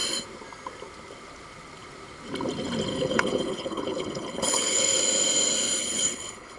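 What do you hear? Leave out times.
A scuba diver breathing underwater through a regulator.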